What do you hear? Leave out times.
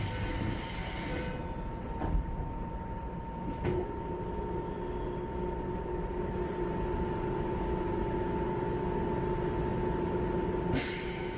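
Keikyu 1500-series electric train heard from inside a motor car.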